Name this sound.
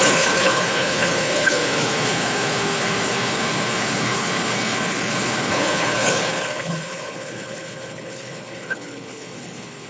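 computer fan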